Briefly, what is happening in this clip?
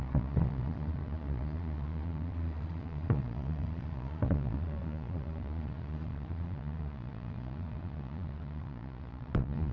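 Aerial firework shells bursting: about eight sharp bangs at irregular intervals, some in quick pairs, over a steady low rumble.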